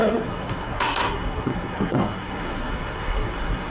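Kitchen utensils clacking against a metal baking tray: two sharp clacks close together about a second in, and a lighter one about two seconds in.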